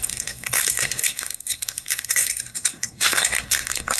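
Foil wrapper of a Pokémon booster pack crinkling and tearing as it is opened: a dense crackle with a louder burst about three seconds in.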